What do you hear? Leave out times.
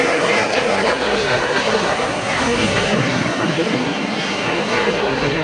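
Airbus EC135 air-ambulance helicopter flying overhead after takeoff: steady rotor and turbine noise with humming tones that shift in pitch as it moves away.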